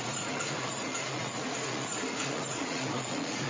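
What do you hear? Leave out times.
Heidelberg offset printing press running steadily, a constant mechanical hum with a fast, even high-pitched ticking from its cycling mechanism.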